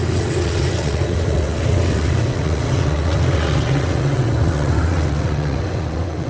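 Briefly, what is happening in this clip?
Diesel locomotive at the rear of a push-pull commuter train running steadily with a low engine drone, along with wheel and rail noise, as the train moves away.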